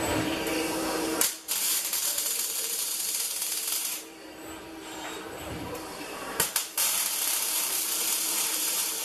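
Robotic arc welding by an ABB IRB 1600 welding robot's torch on a steel square tube: two runs of steady arc crackle and hiss, about three and four seconds long, each starting with a sharp click, with a quieter gap between them.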